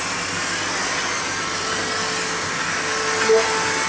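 Kyosho Mini-Z 1:28-scale electric RC cars racing on a carpet track: a steady whine of their small electric motors, with a second steady tone joining about three seconds in.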